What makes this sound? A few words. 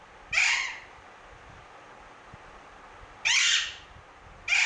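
parrot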